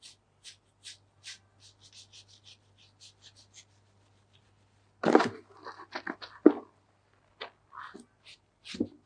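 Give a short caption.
Fingers scrubbing shampoo lather through wet hair at a shampoo basin.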